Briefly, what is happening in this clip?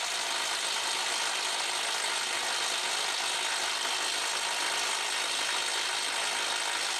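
Kielder KWT-002 18V cordless brushless impact wrench running against a torque tester, its hammer mechanism impacting in a steady, dense rattle.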